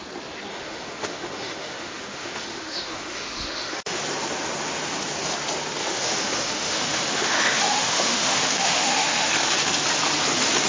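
A few faint bird chirps, then from about four seconds in a steady rustling and scraping of reeds and grass brushing along the wooden boat and past the microphone as it pushes into the reed bed.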